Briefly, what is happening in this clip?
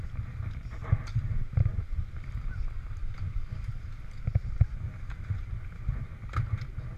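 Skis sliding and scraping over groomed snow, with wind rumble on a GoPro camera's microphone and a few sharp clicks of skis and poles knocking.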